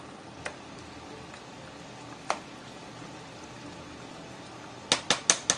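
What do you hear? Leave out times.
Chicken and pork afritada simmering in a stockpot while being stirred with a black plastic ladle, the pieces of meat sliding and the sauce bubbling steadily. The ladle knocks sharply against the pot.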